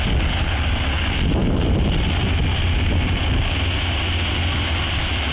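Diesel power unit of an O&K RH120-C hydraulic face shovel running steadily while it digs and loads, a loud low drone with a steady hiss above it. There is a brief surge of noise about a second in.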